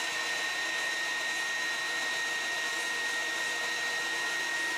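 Electric wood planer running steadily with a high whine, with no change in pitch or level.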